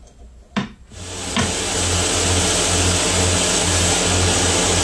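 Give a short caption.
A few sharp taps.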